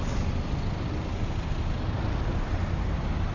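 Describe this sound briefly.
Steady outdoor traffic noise with wind rumbling on the microphone, and a few brief clicks.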